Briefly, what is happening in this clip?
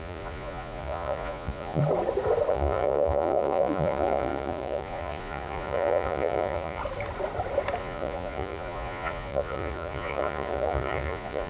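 Underwater sound picked up by a camera in a waterproof housing.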